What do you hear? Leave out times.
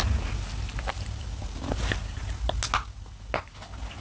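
Black shale clay being bitten and crunched close to a lapel microphone.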